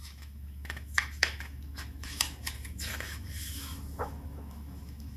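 Hands handling and turning the pages of a hardcover picture book: faint paper rustles and light taps, with a soft sliding rustle partway through, over a low steady hum.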